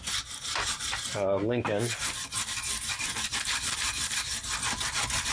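Fast, even back-and-forth rasping strokes of a hand tool rubbing down a metal headlight ring, starting about two seconds in and running on steadily.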